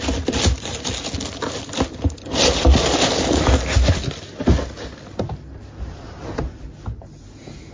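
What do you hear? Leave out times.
Tissue paper rustling and crinkling as it is pulled about in a shoebox.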